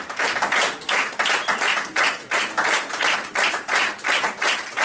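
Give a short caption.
Concert audience applauding, clapping together in a steady, even rhythm.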